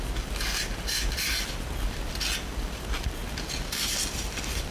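Cardboard shipping box being handled and its flaps opened: a series of short, dry scraping rubs, several in quick succession near the start and another about four seconds in, with one small knock in between.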